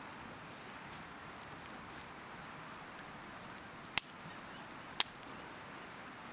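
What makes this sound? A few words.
campfire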